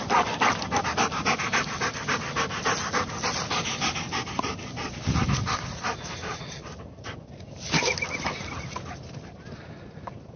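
Doberman panting hard at close range, a quick run of breaths that grows fainter in the last few seconds as the dog moves away.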